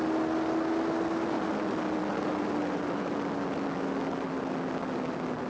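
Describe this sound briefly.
Wind rushing over a camera on a moving sport motorcycle.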